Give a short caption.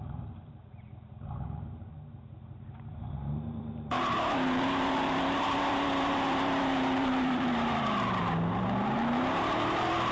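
A car engine revs hard through a burnout, its pitch climbing and falling again and again, over the rush and squeal of spinning rear tyres.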